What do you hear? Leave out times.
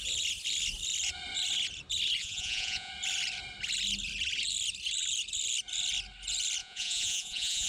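A colony of budgerigars chattering: many quick, high-pitched chirps and warbles overlapping without a break.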